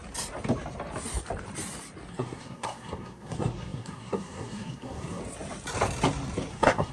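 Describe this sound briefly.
Goats stirring on a wooden shed floor: scattered taps, knocks and shuffling.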